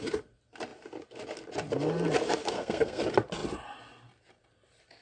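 Handling noise of a 1:10 RC buggy being pulled out of its cardboard box: scraping, rustling and clicking of cardboard and the car's plastic parts, with a short low murmur about two seconds in. It dies away to near quiet for the last second or so.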